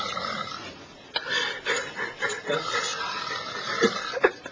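A sleeping man snoring, the noisy breaths carrying a thin whistling note in two stretches, with a few sharp clicks in the second half.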